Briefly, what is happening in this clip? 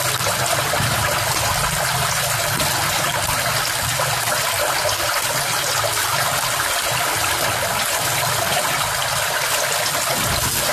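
Small creek trickling steadily, with a few faint ticks.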